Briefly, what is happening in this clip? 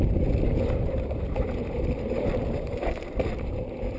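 Mountain bike descending a dirt and gravel trail at speed: wind rushing over the camera microphone, tyres rolling over loose stones and the bike rattling over bumps. Louder over two long stretches.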